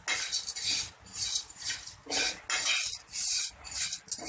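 A spatula stirring and scraping flattened rice (poha) round a non-stick kadhai, in an irregular run of short rasping strokes with a sharper clack of spatula on pan about two and a half seconds in. The dry rustle of the flakes is the sign that the poha have roasted crisp.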